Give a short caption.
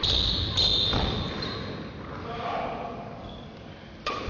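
Badminton play on an indoor court: sharp racket-on-shuttle hits and impacts, with shoe squeaks and footsteps on the court floor, and voices in the hall.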